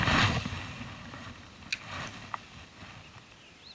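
Whoosh of a spinning rod being swung out in a cast, with jacket rustle, then two sharp clicks from the spinning reel about two seconds in, the second fainter.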